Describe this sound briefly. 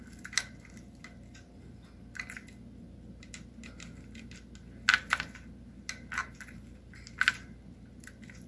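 Budgerigar pecking among seed and plastic dummy eggs in a plastic dish: about a dozen faint, sharp clicks, irregularly spaced.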